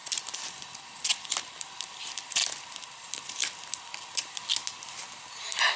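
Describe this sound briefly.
Dry sticks and kindling being snapped and split by hand.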